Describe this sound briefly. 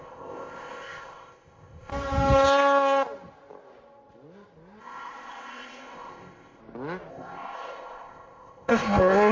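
Two-stroke snowmobile engines revving hard and falling back again and again in rising and falling pitch as the sleds ride and jump. The sound breaks off and restarts abruptly several times.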